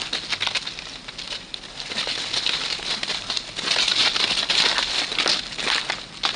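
Dry fallen leaves crunching and rustling underfoot in uneven spurts, with a couple of sharper crackles a little past halfway.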